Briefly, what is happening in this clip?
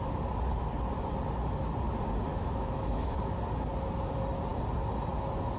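Washington Metro 6000-series railcar running along the track, heard from inside the car.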